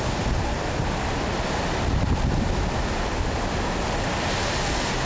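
Storm wind blowing hard across the microphone, with a heavy low rumble, mixed with the rush of wind-driven waves on a river. The noise is loud and steady throughout.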